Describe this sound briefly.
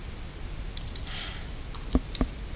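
Computer keyboard keys clicking in short, irregular clusters as a command is typed.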